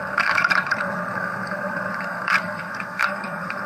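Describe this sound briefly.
Bicycle ridden over a paved path, picked up by a camera on its handlebar: a steady running hum broken by irregular knocks and rattles as the bike goes over bumps and joints in the paving.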